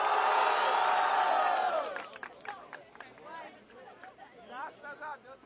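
Crowd of young people cheering and shouting loudly for about two seconds, their vote by noise for one of two battle MCs, then dying down into scattered voices and chatter.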